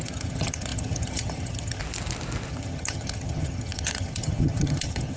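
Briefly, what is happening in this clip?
Wood campfire of split logs and branches burning, crackling with frequent irregular sharp pops and snaps and a few low rushing swells.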